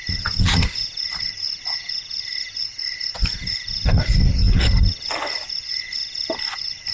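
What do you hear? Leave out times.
Crickets chirring in a steady, high-pitched chorus. Over it come four loud rustling, knocking bursts from tent and camping gear being handled.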